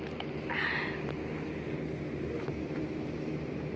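Steady low background hum, with a brief breathy rustle about a second in and a few faint clicks.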